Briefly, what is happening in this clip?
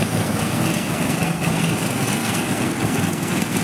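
Tractor-powered soybean thresher running: the tractor engine's steady drone together with the thresher's drum and fan.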